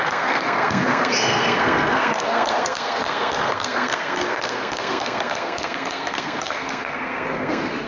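Table tennis balls clicking sharply off bats and tables in quick, irregular succession, a rally at the main table mixed with play at nearby tables, over a steady hubbub of voices in the hall.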